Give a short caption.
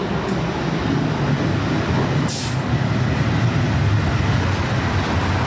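Narrow-gauge diesel train running.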